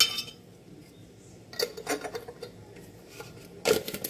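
A spoon knocking against the glass jar of a blender, tapping off the sugar it was used to add. There are a few clinks: one near the start, a couple about halfway, and the loudest near the end.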